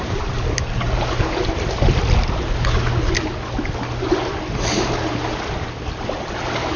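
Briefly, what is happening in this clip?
Shallow river water running and trickling around a wading angler's legs, an even wash of water noise with a steady low hum underneath and a few faint clicks.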